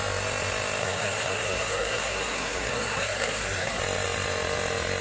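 Windek RCP-D23A 12 V car air compressor running steadily, inflating a football through its hose.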